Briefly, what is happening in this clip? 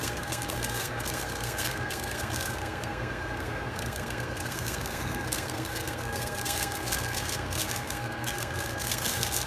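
Steady low machine hum with a constant whine, under light crinkling and rustling of a plastic sheet as gloved hands press a raw minced chicken patty flat inside it.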